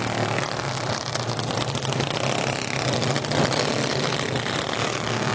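Several racing go-kart engines running together as the pack circles a dirt track, a steady engine note with a rough noisy layer over it.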